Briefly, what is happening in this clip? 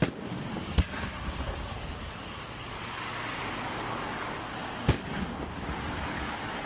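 Aerial fireworks shells bursting.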